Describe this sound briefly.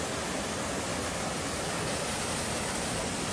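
Sea surf breaking against a rocky shore.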